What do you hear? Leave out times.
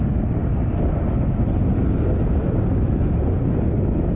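Steady road noise of a car being driven: a low rumble of tyres and engine that holds level, with no sharp events.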